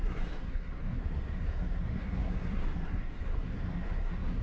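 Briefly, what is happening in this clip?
Mercedes-Benz city bus driving, heard from the driver's cab: steady engine hum and road noise, with a faint high steady whine.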